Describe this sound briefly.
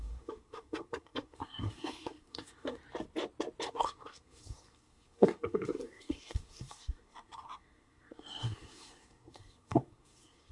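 Cardboard trading-card boxes and cards being handled by hand: scattered light clicks, taps and scrapes, with a few sharper knocks and brief faint squeaks.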